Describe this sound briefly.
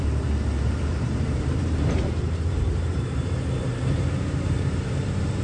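Bus engine running and road noise heard from inside the moving bus's cabin, a steady low rumble.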